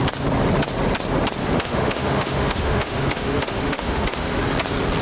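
A rifle fired rapidly from a helicopter's open door, about fifteen sharp shots at roughly three a second, with the helicopter's engine and rotor running underneath.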